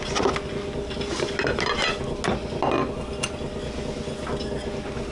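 Dishes and utensils clinking: about ten sharp, irregular clinks and knocks as a glass bowl of corn kernels is handled over the mixing bowls. A faint steady hum runs underneath.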